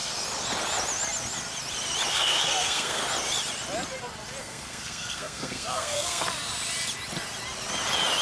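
Electric two-wheel-drive RC off-road buggies racing, their motors and gears whining in a high, wavering pitch that rises and falls with the throttle. The whine swells as cars pass, about half a second in, around two and a half seconds in and again near the end.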